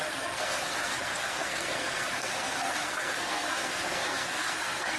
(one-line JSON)
{"title": "Mont-Saint-Guibert, Belgique - Sewer", "date": "2016-02-14 20:53:00", "description": "A sewer sound during rain time. I was using the two microphones on the manhole. Night. Rain. Strange posture... in fact very strange posture I could say ! The cops went, had a look on me and... they didn't stop :-D", "latitude": "50.63", "longitude": "4.61", "altitude": "82", "timezone": "Europe/Brussels"}